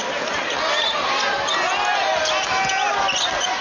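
Live basketball court sound: a ball being dribbled on a hardwood floor, with short sneaker squeaks and steady arena crowd noise underneath.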